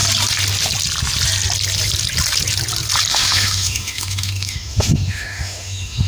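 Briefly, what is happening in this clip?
Muddy water pouring and trickling out of an upturned clay pot into a shallow puddle.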